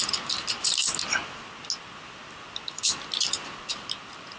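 Shiny trading-card booster pack wrappers crinkling faintly as they are handled, in two short clusters of crackles with a pause between.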